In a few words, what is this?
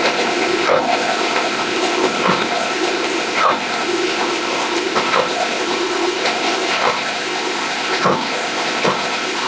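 blender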